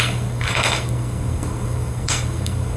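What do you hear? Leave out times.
About half a dozen faint, sharp, unevenly spaced clicks of plastic ball-and-stick molecular model pieces being handled.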